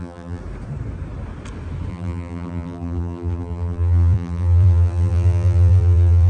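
City street traffic: cars passing with a low engine rumble that grows louder about four seconds in.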